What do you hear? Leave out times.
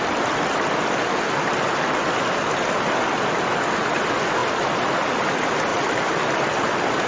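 Mountain river flowing: a steady, even rush of water that does not change.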